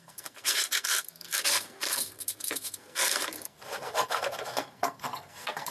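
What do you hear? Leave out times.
Sheet-metal column cover of a Sieg X2.7 mini milling machine being worked loose and lifted off. Metal scrapes and rubs in a string of short irregular bursts, with scattered clicks and knocks.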